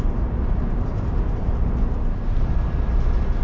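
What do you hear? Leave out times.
Steady low rumble inside a ferry under way, from the ship's engines and machinery.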